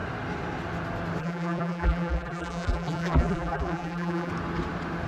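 A heavy thud about three seconds in, over a steady background hum, with a few lighter knocks just before it.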